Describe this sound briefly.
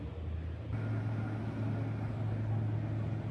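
Steady low engine hum.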